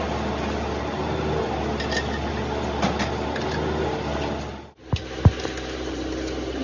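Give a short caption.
Metal lathe running, a steady machine hum as its large four-jaw chuck turns a steel drive-shaft tube.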